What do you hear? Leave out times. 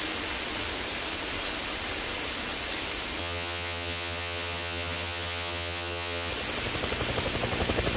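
A steady, high-pitched chorus of insects shrilling without a break.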